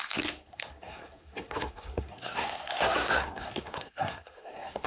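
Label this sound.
paper wrapper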